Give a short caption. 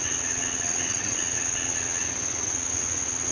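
Steady high-pitched chorus of night insects.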